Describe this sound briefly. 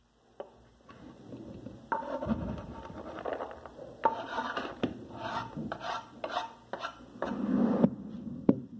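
Kitchen knife working on a wooden cutting board: a stretch of repeated scraping strokes.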